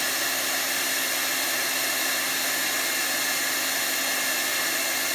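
Electric blower running at high speed, driving air through a venturi air amplifier: a steady whine over rushing air.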